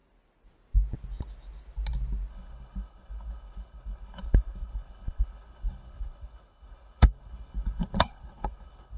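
Handling noise picked up by a rifle-mounted night-vision scope's microphone: low bumps and thumps with scattered sharp clicks, starting about a second in, the sharpest click about seven seconds in.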